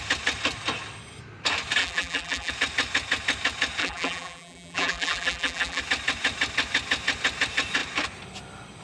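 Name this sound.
engine starter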